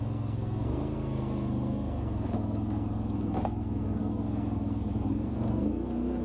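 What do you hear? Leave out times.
ATV engine running close by, its pitch rising and falling again and again as the throttle is worked on a steep rocky climb.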